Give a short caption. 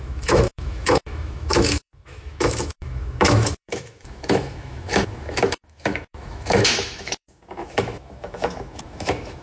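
Packaged snacks and drinks being set into clear plastic bins and a woven basket: many quick clicks and taps of cartons and plastic cups against the acrylic, with crinkly rustling of plastic snack bags.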